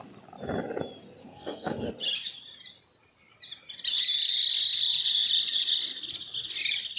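Small birds calling: a few short high chirps in the first couple of seconds, then a dense, fast run of high calls for about three seconds that stops abruptly. Some low rustling and knocks come in the first two seconds.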